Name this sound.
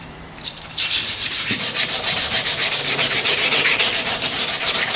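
filing and sanding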